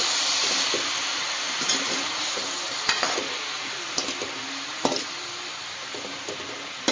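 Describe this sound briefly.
Radish, greens and bone pieces sizzling in an aluminium wok while a steel spoon stirs, scraping and knocking against the pan.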